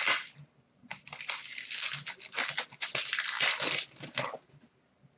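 Foil trading-card pack wrapper being torn open and crinkled. A short rustle comes at the start, then a longer run of crackling from about a second in that stops a little over a second before the end.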